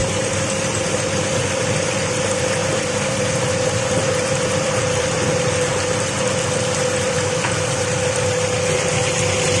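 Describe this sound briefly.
Peanut skin peeling machine running wet, its motor giving a steady hum with a steady mid-pitched whine over the rush of water being poured in and churning with the peanuts.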